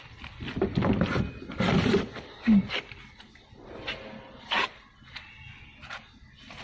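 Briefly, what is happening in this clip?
Plastic wrapping crinkling and rustling in irregular bursts, with light knocks, as parts are handled and pulled out of a cardboard box.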